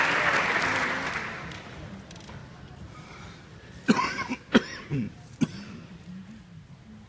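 Audience applause dying away over the first couple of seconds, then a quiet hall with about four short coughs from the audience a little past the middle.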